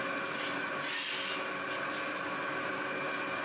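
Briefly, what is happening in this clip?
Horizontal pneumatic wine press running, a steady mechanical hum and whine, as it discharges pressed grape pomace into a trailer.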